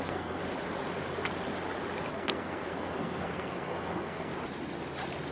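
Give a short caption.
Shallow river running over riffles: a steady rush of flowing water.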